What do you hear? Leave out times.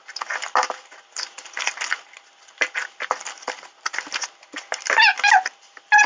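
Many short, high, gliding chirps or squeaks from an animal, coming in quick runs, mixed with clicks and crinkles of plastic packaging being handled.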